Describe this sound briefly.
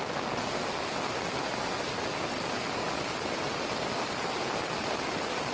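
Heavy rain pouring down onto a flooded street, a steady, even rush of water.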